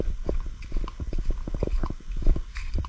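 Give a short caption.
Wind and handling noise on a walking GoPro action camera's built-in microphone.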